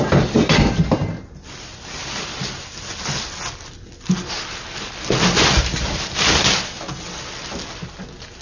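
Clear plastic bag crinkling and rustling as it is pulled off a plasma cutter. It comes in two louder spells, through the first second or so and again about five to seven seconds in, with quieter handling in between.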